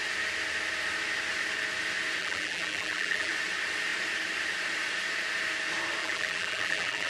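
Wood-cutting saw machinery running steadily at speed with a high whine, no cut being made.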